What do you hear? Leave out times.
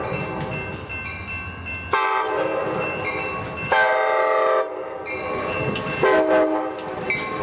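Passenger train's horn sounding six separate blasts of varying length on approach to a grade crossing, with a crossing signal's bell ringing steadily underneath.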